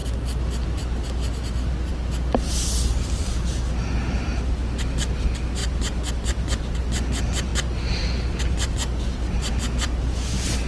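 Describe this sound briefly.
Graphite pencil sketching on paper: faint, quick, scratchy strokes in short flurries.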